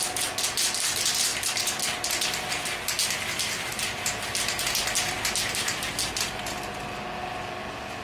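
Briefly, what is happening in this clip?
Aerosol spray-paint can (rattle can) hissing in many rapid short bursts as paint is sprayed.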